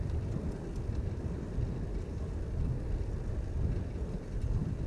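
Wind buffeting a bicycle-mounted camera's microphone while riding at speed, a steady low rumble with road noise under it.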